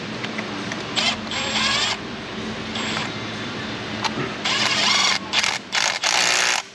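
Cordless ratchet spinning a socket on an extension to run down a power steering pump mounting bolt. There are short whirring bursts of its motor, then a run of longer, louder bursts near the end as the bolt draws tight.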